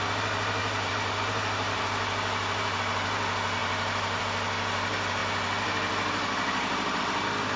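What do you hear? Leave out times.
Honda CB1100's air-cooled inline-four engine idling steadily.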